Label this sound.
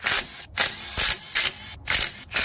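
impact driver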